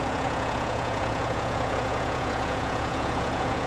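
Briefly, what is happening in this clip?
Underfloor diesel engines of a JR Shikoku 2000-series tilting DMU running steadily while the train stands at a platform. It is a constant low hum with a steady whine above it, and it grows gradually louder.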